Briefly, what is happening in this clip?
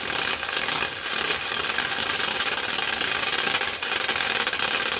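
Flux-core arc welding with 0.035 wire: the continuous sputtering crackle of the arc as a long bead is run.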